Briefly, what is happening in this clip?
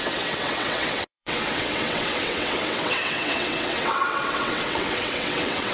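Steady machine noise of plastic injection molding machines and their conveyor belts running, with two sharp clicks and a few short hisses now and then.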